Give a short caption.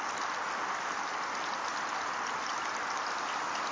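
Steady, even rushing noise like running water, unchanging in level, with faint scattered ticks above it.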